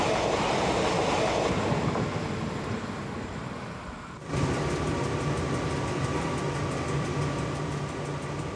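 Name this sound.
train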